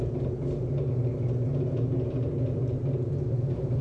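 A shop machine's electric motor running steadily, with a low, even hum.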